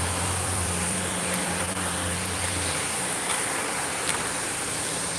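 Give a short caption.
Wind rushing over the microphone.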